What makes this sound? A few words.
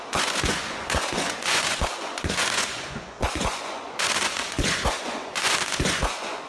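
firework cake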